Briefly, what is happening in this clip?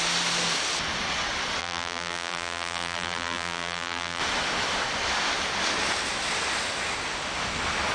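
Rough water rushing and breaking in the inlet, with wind buffeting the microphone.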